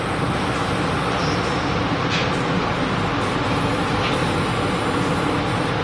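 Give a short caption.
Steady rushing air noise of a powder-coating spray booth's extraction fan running.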